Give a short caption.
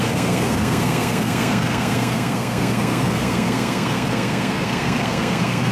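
Centrifugal air mover (carpet-drying blower) running steadily.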